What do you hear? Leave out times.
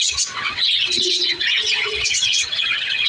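A flock of budgerigars chirping and chattering continuously, many birds calling over one another at once.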